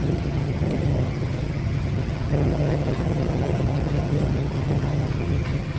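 Thunder rumbling steadily, with a louder roll that starts suddenly about two seconds in.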